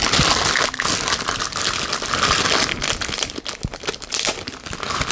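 Clear plastic packaging bag crinkling as a monitor-arm part is handled in it and unwrapped, a continuous crackle with a louder rustle about four and a half seconds in.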